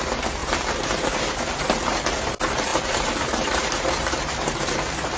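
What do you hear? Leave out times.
Rain pattering steadily on the clear plastic cover of a balcony railing succulent house: a dense, even spatter of drops that breaks off for an instant a few times.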